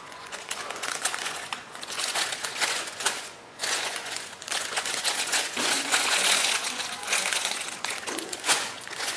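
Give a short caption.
Crinkling and crumpling from handling and squeezing squishy toys.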